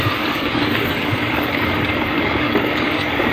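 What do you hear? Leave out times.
Minced meat sizzling in an oiled metal pot as it is stirred with a wooden spoon.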